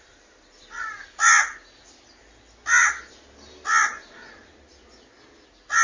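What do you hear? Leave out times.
A crow cawing 'kahn… kahn… kahn'.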